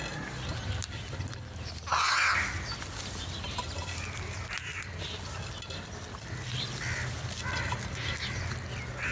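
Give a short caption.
A flock of house crows cawing while they feed, with short calls scattered throughout.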